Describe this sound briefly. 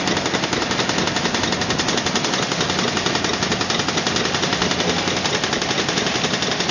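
Excavator-mounted hydraulic breakers hammering reinforced concrete in rapid, continuous blows.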